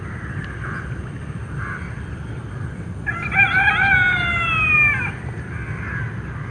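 A rooster crowing once, a single call of about two seconds that starts about three seconds in and falls slightly in pitch at the end.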